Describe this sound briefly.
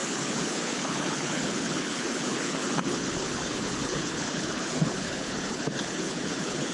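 Steady rushing of a clear trout stream's flowing water, with a few faint clicks as the landing net is handled.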